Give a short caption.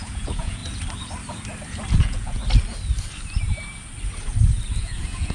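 Domestic waterfowl calling in short, scattered calls, over several low, irregular thumps.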